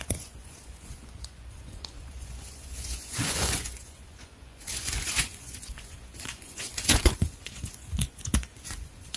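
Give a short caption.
Irregular rustling and crackling of moss, twigs and dry litter on a forest floor being disturbed, with a few sharp snaps.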